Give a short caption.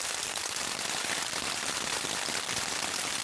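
Steady rain falling on a tarp shelter, heard from underneath: a dense hiss of countless separate drops striking the fabric.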